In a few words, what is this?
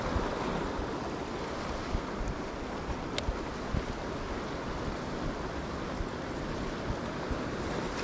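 ocean waves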